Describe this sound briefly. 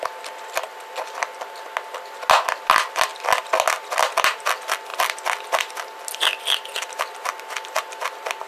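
Crunchy clay bar being bitten and chewed.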